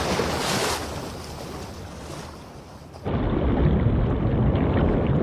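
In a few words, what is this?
ocean water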